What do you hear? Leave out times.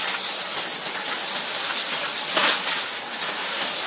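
Steady insect drone with a high hiss, broken by about six short sharp crackles and knocks from dry grass thatch and wooden poles being handled.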